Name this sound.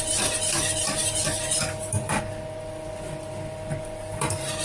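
whisk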